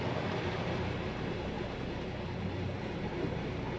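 Boat's outboard motor running steadily at slow trolling speed, a low even hum under the wash of wind and sea.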